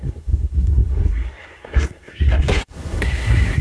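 Handling noise of a biscuit tin being pushed into a fabric rucksack: irregular low rustling and bumps close to the microphone. It cuts off suddenly about three seconds in, and a steady hiss follows.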